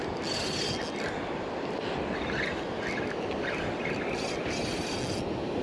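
Spinning reel being cranked to bring in a fish after a strike, its gears whirring and clicking, over the steady wash of breaking surf and wind on the microphone.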